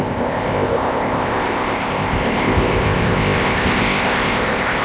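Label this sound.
ocean waves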